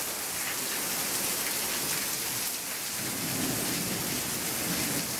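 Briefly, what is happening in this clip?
Heavy rain pouring steadily.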